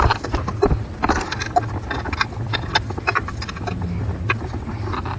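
Scattered sharp metallic clicks and knocks as the oil drain plug is put back into the engine and tools are handled, over a low steady hum.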